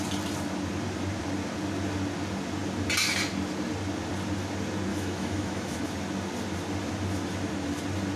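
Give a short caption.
Kitchen work: scattered clinks and knocks of steel utensils and a knife against a wooden chopping board and a pressure cooker pot, over a steady low hum.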